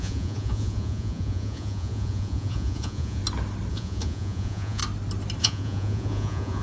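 Irregular sharp metal clicks and taps as the guide bars of a blister packaging machine's blister magazine are adjusted by hand, several in quick succession near the end, over a steady low machine hum.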